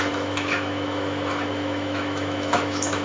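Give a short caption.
A handful of short, sharp plastic clicks and taps from handling the floppy drive's ribbon cable and connector in an open Amiga 1200 case, over a low steady hum.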